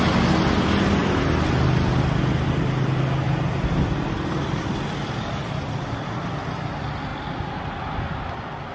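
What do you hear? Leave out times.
Road traffic passing close by.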